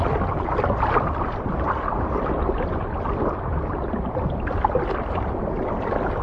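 Steady wash of moving water, flecked with small bubbling ticks.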